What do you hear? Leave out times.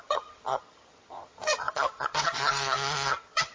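Canada geese calling.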